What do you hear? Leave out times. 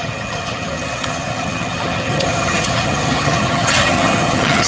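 Passenger train coaches rolling slowly past, wheels clicking several times over rail joints, growing steadily louder as the diesel locomotive draws near.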